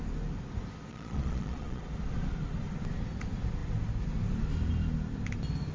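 Low steady rumble of background noise, with a few light clicks about three and a half and five and a half seconds in.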